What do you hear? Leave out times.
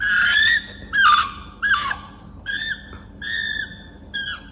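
Australian magpie warbling: a long run of short, quavering, gliding calls.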